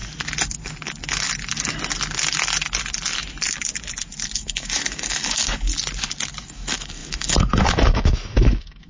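Plastic film crinkling and crackling in a stream of small clicks, then a cluster of loud thumps about three-quarters of the way through.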